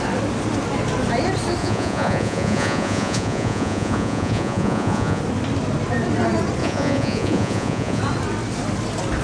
Baltijaam market refrigerators, Tallinn
refrigerator noises in the baltijaam market
Tallinn, Estonia, 19 April 2011